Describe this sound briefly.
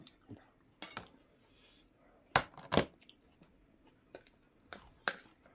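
Eating sounds close to the microphone: scattered sharp crunches and clicks of food being chewed and handled on plates.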